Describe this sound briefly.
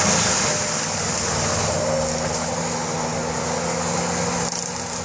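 Tracked skid-steer loader running hard with a forestry mulcher head spinning and shredding brush and saplings: a steady engine drone under a loud grinding hiss.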